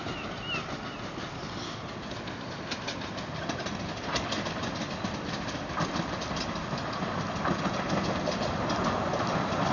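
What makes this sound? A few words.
steam train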